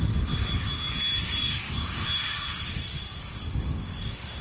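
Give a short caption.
Twin GE Honda HF120 turbofans of a HondaJet HA-420 whining at taxi power, several high tones drifting slightly in pitch as the jet turns, over a continuous low rumble.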